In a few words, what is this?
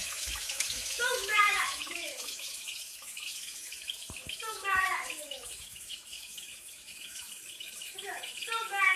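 water tap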